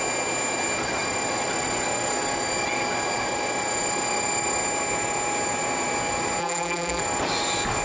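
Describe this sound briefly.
Boeing 767 main landing gear retracting under hydraulic power: a loud, steady mechanical whine with several high tones over a rushing noise, from the hydraulic system driving the gear up into the wheel well.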